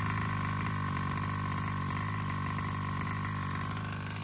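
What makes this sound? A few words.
RC car engine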